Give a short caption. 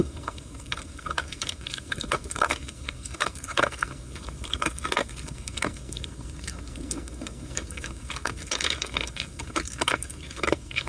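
A dog eating from a metal bowl, with irregular crunches and clicks as it chews its food.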